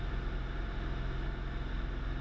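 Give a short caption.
Single-engine light aircraft's engine and propeller droning steadily, heard from inside the cabin in flight.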